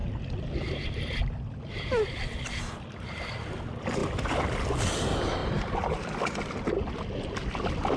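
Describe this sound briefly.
Wind buffeting the microphone and lake water lapping against a kayak hull, with scattered clicks and knocks from rod and reel handling while a hooked fish is played.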